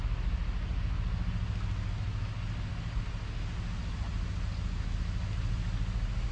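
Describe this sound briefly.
Steady low outdoor rumble.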